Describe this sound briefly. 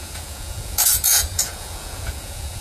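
Wood-Mizer BMS250 bandsaw blade sharpener working through a blade tooth by tooth.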